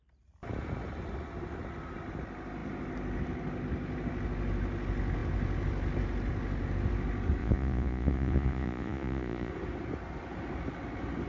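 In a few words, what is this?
vehicle engine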